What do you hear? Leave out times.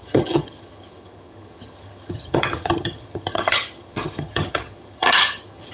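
Wooden offcuts knocking and scraping against each other as scraps are rummaged through and pulled from a box.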